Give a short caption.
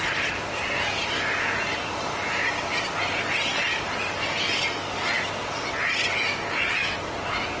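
A sooty tern breeding colony calling, a steady stream of short calls from many birds over an even background hiss and a faint low hum.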